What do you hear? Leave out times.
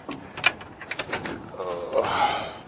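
Scattered knocks and clicks of tools, bricks and the phone being handled.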